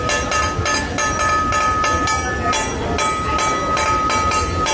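Metal spatula tapping rhythmically on a steel teppanyaki griddle, about three to four sharp clinks a second, with a ringing metallic tone that carries through the strikes.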